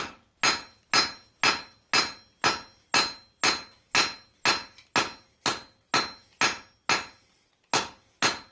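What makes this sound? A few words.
hammer on anvil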